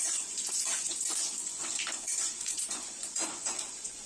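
Metal spatula scraping and knocking against a kadai, stirring panch phoron, bay leaf and dried red chillies as they temper in hot oil, with a faint sizzle underneath. The strokes are irregular, several a second, and thin out toward the end.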